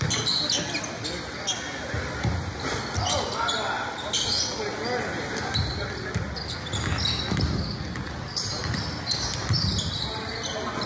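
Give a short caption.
Indoor basketball game in an echoing gym: the ball bouncing on the hardwood floor, short high squeaks scattered throughout, and players' and spectators' voices calling out.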